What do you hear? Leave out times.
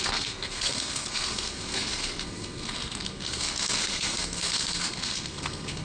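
Close-up rustling and crackling of fingers rubbing and kneading over the skin of the neck and through the hair, a dense steady crackle with many small clicks.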